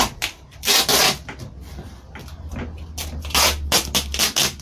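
Duct tape being pulled off the roll and wrapped around a football: one longer rip about a second in, then a quick run of short rips and crackles near the end.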